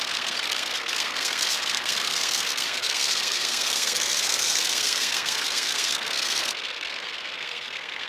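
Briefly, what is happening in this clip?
Wind rushing over a bike-mounted camera's microphone while riding. The rush fades to a quiet lull as the bike slows to a stop at an intersection.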